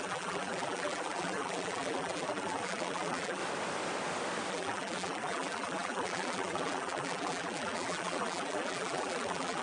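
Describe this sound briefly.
Small waterfall on a mountain stream pouring into a pool: a loud, steady rush of falling water that stays the same throughout.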